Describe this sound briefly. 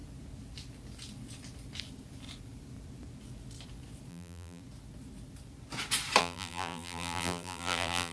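Small accessories and their packaging handled by hand.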